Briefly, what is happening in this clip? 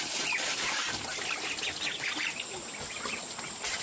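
Sharp knocks and clicks at irregular intervals.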